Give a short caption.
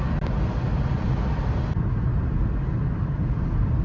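Hyundai Solaris taxi driving on city roads, heard from inside the car: a steady low road and engine rumble.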